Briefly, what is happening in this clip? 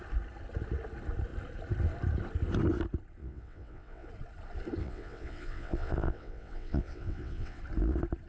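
Water gurgling and splashing over uneven low rumbling.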